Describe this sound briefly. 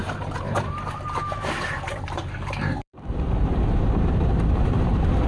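Pigs eating wet slop from a trough, slurping and smacking with many small wet clicks.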